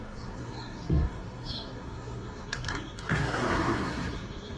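Small birds chirping outdoors, a few short high chirps, with a low thump about a second in and a rush of noise lasting about a second from about three seconds in.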